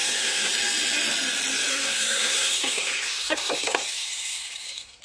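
Electric angle grinder running on a small metal bracket, then switched off about two and a half seconds in and winding down, with a few sharp clicks as it slows.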